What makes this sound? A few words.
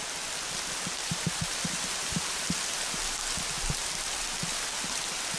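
rain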